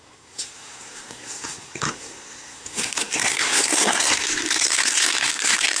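Plastic parts bag crinkling as it is handled, a dense run of crinkling over the second half after a quieter start with a couple of light taps.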